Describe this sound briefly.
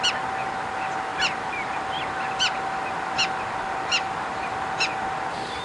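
Black-tailed prairie dog barking.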